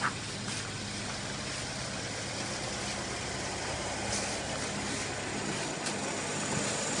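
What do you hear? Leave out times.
Jeep Wrangler's engine idling with a steady low hum.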